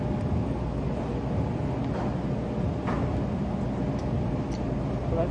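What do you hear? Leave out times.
Café room sound: indistinct background voices over a steady hum. A few short crackles of a paper sandwich wrapper and napkin are handled.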